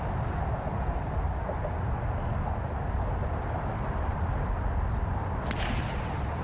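Golf iron striking the ball on a full approach shot: one sharp crisp click about five and a half seconds in, over a steady low rumble of wind on the microphone.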